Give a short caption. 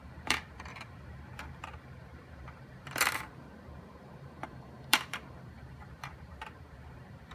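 Hard plastic clicks and clatter from a toddler's Anpanman activity box being played with by hand, as a knob is slid around its clear maze panel and other parts are worked. The clicks come irregularly, some single and sharp.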